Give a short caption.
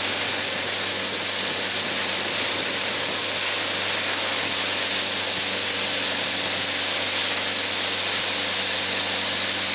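Motorboat engine running steadily under a rush of water and wind noise.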